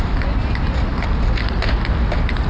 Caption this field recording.
Distant traffic, a skateboard and a small kid ‘walking’ withs skates. Binaural recording.